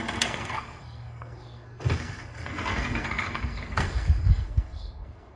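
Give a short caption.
Clicks, rattling and rustling as a sliding glass door is gone through onto a patio.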